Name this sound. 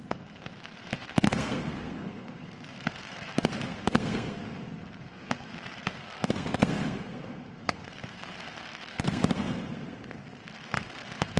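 fireworks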